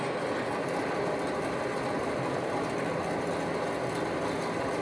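Water forced through a DN100 (4-inch) orifice plate in a test pipe, cavitating heavily: a steady, loud, dense crackling rush from vapour bubbles collapsing downstream of the plate. This is the sound of super cavitation, close to choked flow.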